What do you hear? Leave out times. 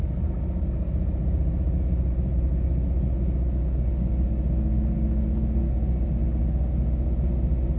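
Steady low rumble of a passenger train running along the track, heard from inside the carriage.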